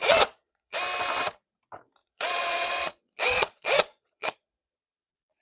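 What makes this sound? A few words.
power driver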